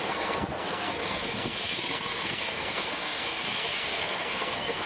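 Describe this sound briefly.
VIA Rail passenger train of stainless-steel Budd cars rolling past on a curve: a steady rumble and rattle of wheels over the track, with a thin squeal from the wheels on the curve.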